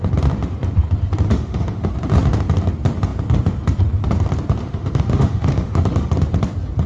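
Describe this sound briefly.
Aerial fireworks shells bursting in a dense, rapid barrage. The bangs and crackles overlap without a break over a continuous low booming rumble.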